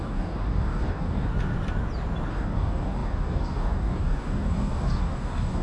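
Wind rumbling on the microphone, with a bird repeating a short, high, falling whistle four times, about once every second and a half.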